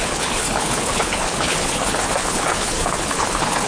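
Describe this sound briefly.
Steady rain on window glass: an even hiss sprinkled with many small sharp ticks.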